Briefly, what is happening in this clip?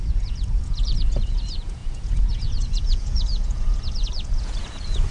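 Wild birds chirping in quick clusters of short, high, falling notes, over a steady low rumble.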